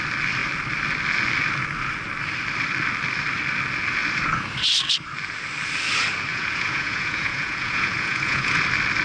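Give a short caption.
Steady wind rush over the camera microphone and road noise from a bicycle ridden at about 20 mph, with a few brief louder surges.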